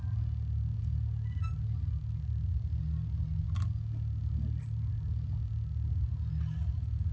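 A steady low rumble, with a few faint clicks of small plastic building blocks being handled and pressed together, the plainest a little past halfway.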